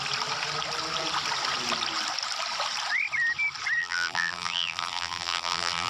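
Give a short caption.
A steady trickle of water, with short high bird chirps a few times.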